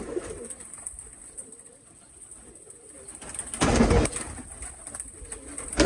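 Domestic pigeons cooing faintly in a small loft, with a brief rustle about four seconds in.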